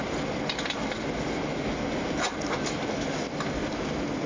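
Cabin noise of an Airbus A321 taxiing: a steady rumble of engines and rolling wheels, with scattered clicks and rattles through it.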